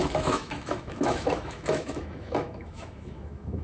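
Clear plastic juicer parts being handled and set down, with irregular light knocks and rustling of paper and plastic packaging.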